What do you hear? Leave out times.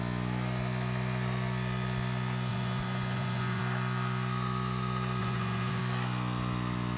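Generator rig driven through a variable-frequency inverter, giving a steady electrical hum.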